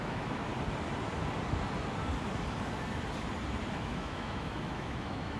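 Steady city street traffic noise, with one brief sharper sound a little over a second in.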